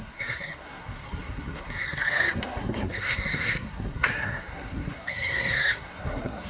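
Lorikeets screeching: short, harsh calls one after another about every second, over a steady low rumble.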